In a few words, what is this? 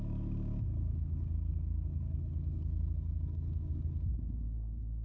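subwoofer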